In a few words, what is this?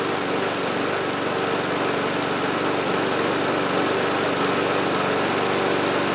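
lawn mower engine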